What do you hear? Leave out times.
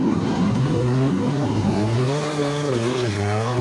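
Mud racing truck's engine revving hard at full throttle, its pitch rising and falling several times as it runs the dirt track.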